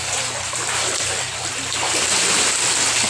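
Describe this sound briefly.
Shallow water washing over wet sand at the shore, a steady hiss with a few faint clicks.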